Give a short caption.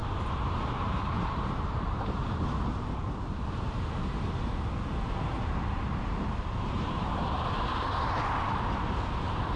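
Car driving along a road: a steady heavy low rumble of wind and road noise, with a higher tyre hiss that swells and fades several times.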